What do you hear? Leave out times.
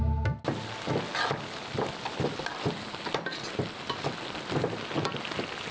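Chili, onion, lemongrass and garlic being chopped by hand for curry paste: irregular knife knocks on a board with scraping between them.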